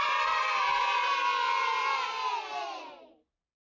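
A group of children cheering in one long, held shout that slides slightly down in pitch and fades out near the end.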